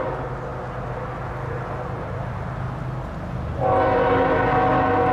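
Freight locomotive air horn sounding a chord of several steady notes: one blast tails off just after the start, and a long blast starts abruptly about three and a half seconds in and holds. Under it runs the steady low rumble of the passing diesel freight train.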